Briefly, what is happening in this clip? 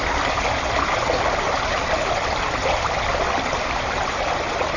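Shallow creek running over stones and gravel: a steady rush of flowing water that grows slightly quieter.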